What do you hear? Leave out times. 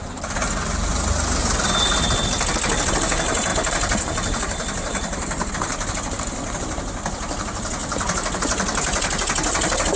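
Ford 3600 tractor's three-cylinder diesel engine running with a rapid, steady clatter while the tractor is driven in circles, swelling and fading as it comes near and goes away.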